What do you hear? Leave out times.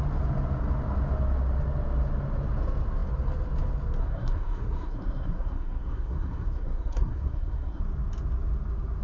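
1952 Willys Wagon driving along, with steady engine and road noise. A faint whine rises slightly.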